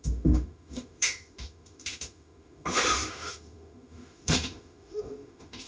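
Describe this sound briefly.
Kitchen knife chopping a peeled cucumber on a thick round wooden chopping board.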